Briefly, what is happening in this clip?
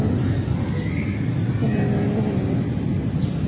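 Cats yowling while mating.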